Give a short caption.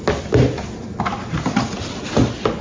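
Paper and cardboard being handled: a book closed and slid into a cardboard mailer, rustling and scraping, with a couple of sharp knocks.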